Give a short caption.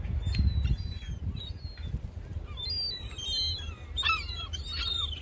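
A flock of herring gulls, adults and juveniles, calling: many short high-pitched cries and whistles, broken by louder harsh squawks a few times.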